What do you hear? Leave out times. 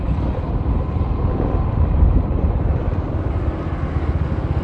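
Steady low rumble of a vehicle driving along a concrete road, engine and tyre noise.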